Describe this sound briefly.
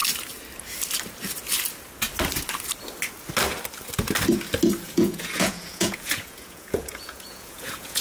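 Hatchet chopping and splitting firewood on a chopping block.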